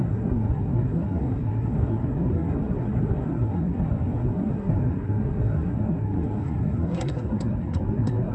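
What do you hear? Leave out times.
Steady road and engine noise inside a car's cabin at highway speed.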